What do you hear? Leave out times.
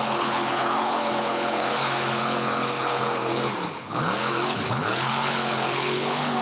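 Rock bouncer buggy engine revving hard over and over at full throttle, its note swooping up and down in quick blips.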